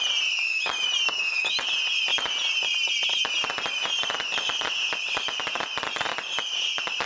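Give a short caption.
A 1,000-shot missile barrage firework firing continuously in rapid succession: a dense stream of overlapping whistles, each dropping in pitch, over constant sharp pops and cracks.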